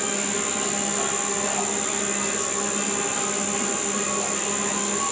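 Underwater treadmill running with a dog walking on it: a steady motor hum with a high-pitched whine that stays constant throughout.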